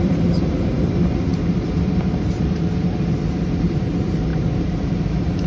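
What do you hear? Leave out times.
Cabin noise of a Ryanair Boeing 737 taxiing: a steady low rumble from the jet engines at idle.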